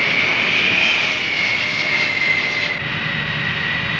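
Jet aircraft engine running with a high, steady turbine whine over a rushing noise. The whine rises slightly and eases back, and the sound drops a little in level about three seconds in.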